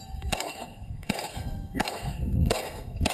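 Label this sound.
pistol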